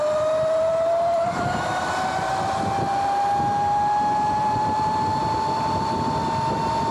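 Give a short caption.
Sur-Ron electric dirt bike's motor and chain primary drive whining under way, over wind and tyre noise.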